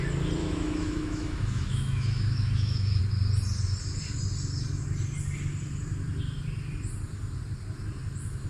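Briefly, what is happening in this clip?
Outdoor ambience.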